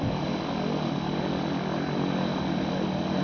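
MT-03 gyroplane's engine and pusher propeller running steadily at low power as it taxis on grass.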